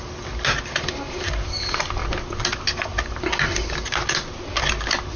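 Irregular small clicks and taps of plastic trim being handled and pressed onto a Ford GT350 steering wheel. One sharper click comes about half a second in, then a quicker run of small clicks over the last few seconds.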